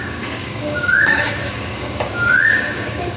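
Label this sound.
whistle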